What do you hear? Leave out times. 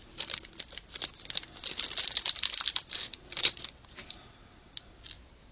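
A small plastic bag of interchangeable knitting-needle parts being handled.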